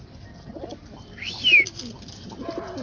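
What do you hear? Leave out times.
Old Dutch Capuchine pigeons cooing over and over in low, wavering coos.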